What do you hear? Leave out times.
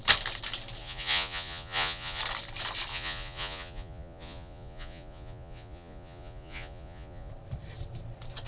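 A foil trading-card pack wrapper crinkling and tearing open, with cards sliding against each other in the hands.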